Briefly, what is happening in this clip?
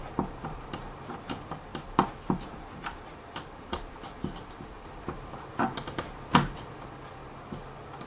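Irregular sharp clicks and ticks, in quick runs with short pauses, from a small hand screwdriver driving screws through plastic prop-guard mounts into a DJI Phantom 3's plastic motor arm.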